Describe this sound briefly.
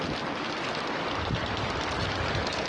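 Heavy storm rain, a steady hiss with no other clear sound.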